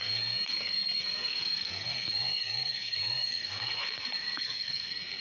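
Coffee plant leaves rustling and crackling as a hand brushes through the branches, over a steady high-pitched drone. There is a low hoot about half a second in, and a short run of four low hooting notes near the middle.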